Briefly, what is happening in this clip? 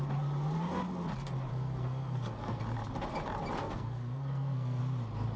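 Audi Quattro A2 Group B rally car's turbocharged 2.1-litre five-cylinder engine, heard from inside the cockpit, revving up and falling back again and again as it is driven hard through corners and gear changes.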